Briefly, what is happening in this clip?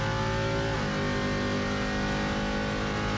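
Drag car engine heard from inside the cockpit: a low rumble at the starting line.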